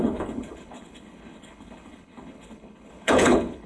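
Flannel cloth rubbing over a phone's microphone: a loud rustle at the start that fades over about a second, then a second short rustle a little after three seconds in.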